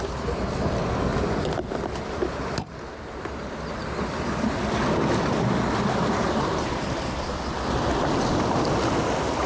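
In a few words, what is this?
ocean waves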